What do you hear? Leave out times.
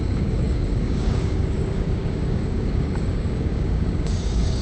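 Steady low outdoor rumble with a faint steady hum.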